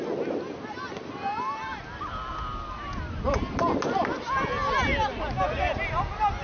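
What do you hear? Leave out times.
Players and spectators shouting across a soccer field in drawn-out calls.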